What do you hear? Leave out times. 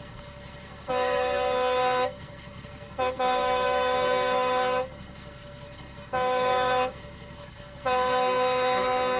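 Truck air horn sounded in four blasts, the last one the longest, over a steady low diesel engine idle.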